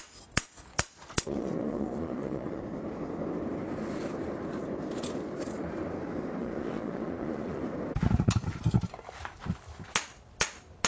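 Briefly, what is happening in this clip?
Hand hammer beating a hot steel knife blade on a steel post anvil.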